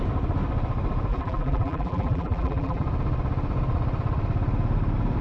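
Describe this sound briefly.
Motorcycle engine running steadily while riding on the road.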